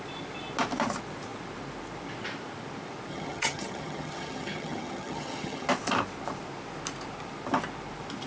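Scattered sharp clicks and snaps of small plastic and tape handling: a circuit board, clear sticky tape and scissors being worked against an inkjet printhead's plastic housing. About six clicks, two of them in quick pairs, over a faint steady hiss.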